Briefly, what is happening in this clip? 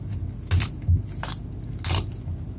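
Cauliflower florets snapped off the head by hand: a few sharp cracks and tearing sounds.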